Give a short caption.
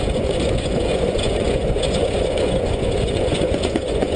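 Steam train running along the track, heard from close beside it: a steady rumble of the wheels and running gear.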